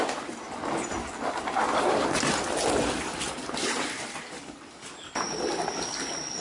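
Water splashing irregularly as a dog steps and wades across a sagging pool cover with water pooled on it. Partway through it turns quieter, with a faint steady high whine.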